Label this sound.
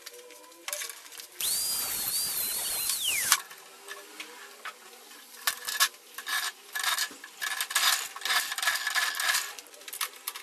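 drill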